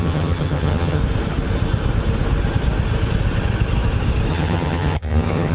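Royal Enfield Classic 350's single-cylinder engine running steadily while riding along a road, a dense low rumble. It cuts off abruptly about four and a half seconds in, replaced by quieter indoor room noise.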